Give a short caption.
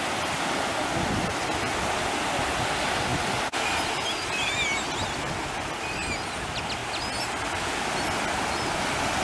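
Waves washing and lapping, with many gulls calling in short high cries throughout.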